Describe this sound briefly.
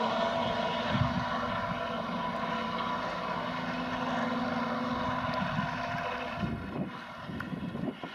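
Massey Ferguson tractor engine and Krone rear disc mower running together in a steady mechanical drone with a high whine, as the mower cuts grass.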